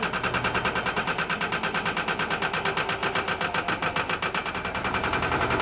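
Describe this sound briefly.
Bobcat M611 skid-steer loader's engine running.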